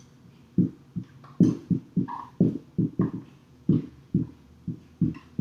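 Marker writing on a whiteboard: a run of short, irregular taps and strokes, about two to three a second, with a brief higher squeak about two seconds in.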